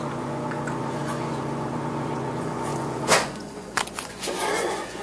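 A steady low electrical hum, which stops about three seconds in. It gives way to a couple of sharp knocks and rustling from the handheld camera being moved about.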